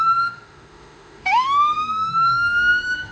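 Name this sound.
siren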